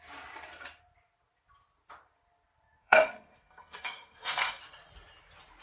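Short scrap metal tubes clinking and clattering as they are picked up and stacked on a concrete floor. About two and a half seconds in, one sharp, loud knock as a length of plastic PVC pipe is stood on end on the floor.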